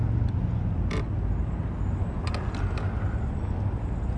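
Steady low rumble of wind and road noise while riding a Zero 10x electric scooter, with a few sharp clicks and rattles about a second in and again near the middle.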